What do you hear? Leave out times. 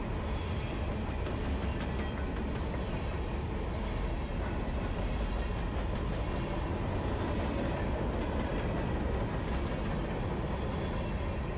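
Freight train of CSX covered hopper cars rolling past close by: a steady, unbroken rumble of steel wheels on the rails.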